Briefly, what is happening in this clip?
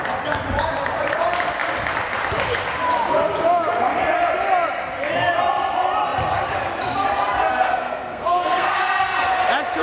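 Basketball game in a school gymnasium: a ball dribbling on the hardwood floor with players' and spectators' voices calling out, echoing in the hall.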